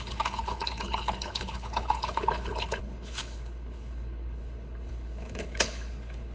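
Water dispenser pouring water into a paper cup over a steady low machine hum. The pouring stops about two and a half seconds in, and a few light knocks follow as the paper cups are handled and lifted off the grate.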